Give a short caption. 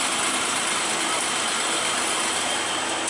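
Steady hum of vehicle engines and road noise.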